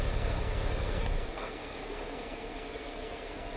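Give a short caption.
Suzuki GSX-8S's 776 cc parallel-twin engine idling with an even pulse.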